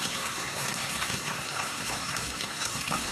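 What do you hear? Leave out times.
Kitchen faucet running a thin, steady stream of water onto a stainless-steel sink around the drain, a continuous splashing trickle with occasional small ticks.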